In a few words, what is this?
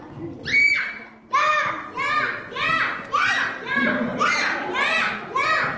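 children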